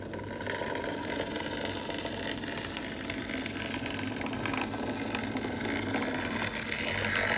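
OO gauge model saddle-tank locomotive running along the track: a faint, steady mechanical whir from its small motor and gears, with fine ticking, a little louder near the end.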